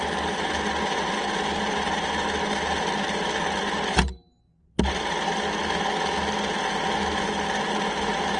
Super 8 camera SHORT burst filming
This is a Bell & Howell super 8 camera firing with the camera closed, covering the motor
cinema, film, film-projector, movie, oldschool, vintage